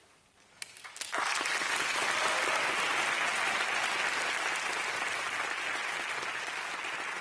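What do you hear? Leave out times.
Audience applauding.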